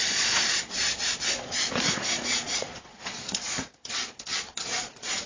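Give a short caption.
Aerosol spray-paint can spraying in short hissing bursts.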